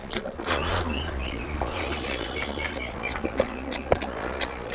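A bare hand mixing rice into oily mutton fat curry on a steel plate, making many small wet clicks, with birds chirping faintly in the background.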